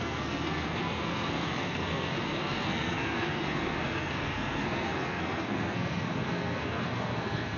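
Diesel engine of a large intercity coach bus running steadily as the bus drives slowly away across a wet terminal yard.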